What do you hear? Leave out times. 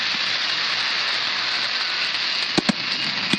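Aerial fireworks going off in quick succession.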